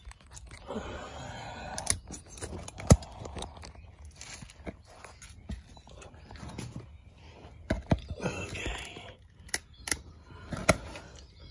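Camera handling noise as the camera is moved about and set down: scattered sharp knocks and clicks with rustling between them, the loudest knock about two and a half seconds in.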